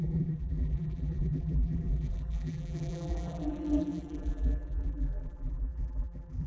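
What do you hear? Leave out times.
Electric motor and propeller of an E-flite Carbon-Z Cub SS radio-controlled plane in flight.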